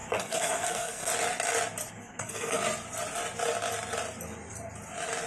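Wooden rolling pin crushing dry-roasted cumin seeds, red chillies and curry leaves on a wooden board, with irregular crackling crunches as the spices break, over a steady low hum.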